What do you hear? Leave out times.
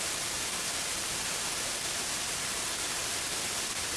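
Loud, steady hiss of static filling the whole sound, unchanging throughout, with faint steady hum tones beneath it.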